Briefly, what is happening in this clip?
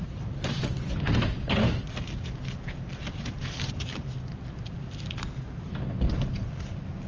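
Cardboard motorcycle crate being opened by hand: packing tape cut and pulled and cardboard panels handled and scraped.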